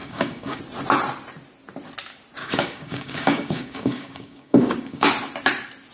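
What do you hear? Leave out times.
A kitchen knife cutting through raw butternut squash and knocking on a cutting board: a series of irregular knocks.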